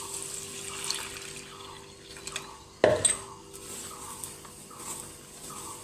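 Water poured from a plastic jug into a steel bowl of flour and sugar, then a hand mixing the wet flour against the bowl. A sharp knock about two and a half seconds in.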